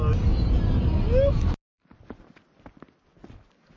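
Road noise inside a moving car's cabin, a loud steady low rumble, with a brief rising voice near the end of it. It cuts off suddenly less than two seconds in, leaving faint, scattered footsteps on a paved path.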